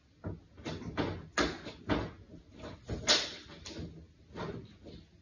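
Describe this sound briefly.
Irregular knocks, clicks and scrapes of hand tools against the metal inside an oil-fired boiler's combustion chamber as it is worked on during a service.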